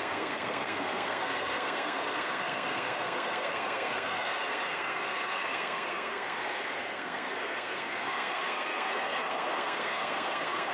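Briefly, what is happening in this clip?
Long freight train's cars rolling past: the steady rumble and clatter of steel wheels on rail, with a thin high wheel squeal and a few sharp clanks.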